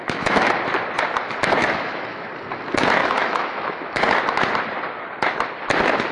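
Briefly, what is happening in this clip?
Aerial fireworks going off in a dense, unbroken barrage.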